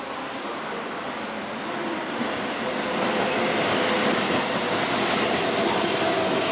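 Keihan 9000-series VVVF electric train running past at close range, the wheel and running noise growing louder about halfway through as the cars go by, with a steady whine in it.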